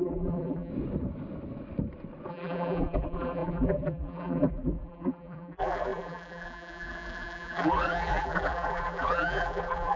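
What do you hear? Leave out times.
Brushless electric motor of a large RC monster truck whining, its pitch rising and falling as the truck speeds up and slows.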